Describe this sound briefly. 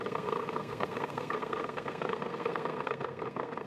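Engine of a miniature railway locomotive running steadily as the train moves along.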